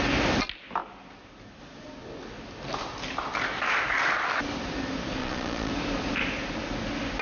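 Snooker balls clicking: a sharp click of cue tip on cue ball just under half a second in, then a few lighter ball-on-ball clicks, with two more near the end, over a quiet arena hush.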